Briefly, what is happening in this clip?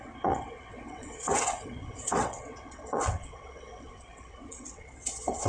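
Kitchen knife cutting tender, pressure-cooked beef offal on a plastic cutting board.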